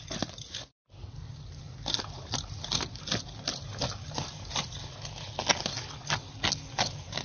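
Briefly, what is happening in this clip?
Grass weeds being pulled up by hand from dry soil: a steady run of irregular crackles and rustles from tearing roots and crumbling earth.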